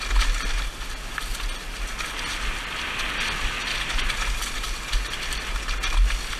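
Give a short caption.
Mountain bike riding down a rough dirt and rock trail: the tyres crunch and skid over stones and dry leaves.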